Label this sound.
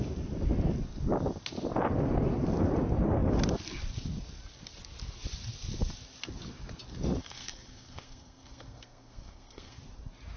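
foliage rustling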